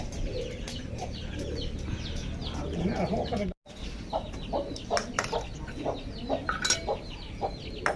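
Chickens clucking, with many short chirping calls, breaking off briefly at a cut about three and a half seconds in. In the second half a few sharp clinks of stainless steel dishes being set down.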